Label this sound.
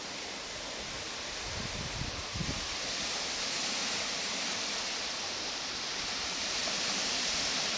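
ocean waves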